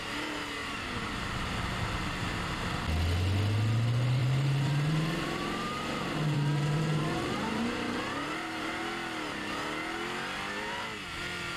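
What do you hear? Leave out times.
2011 FPV Falcon GS's supercharged 5-litre V8, through its X-Force exhaust, pulling away hard: the engine note rises and drops again and again through the gear changes.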